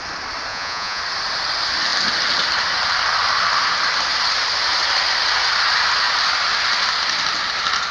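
00 gauge model train running along garden track, the rushing rattle of its wheels on the rails growing louder as it approaches and passes, then easing off. The sound cuts off abruptly near the end.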